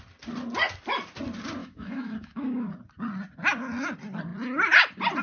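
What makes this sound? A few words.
dog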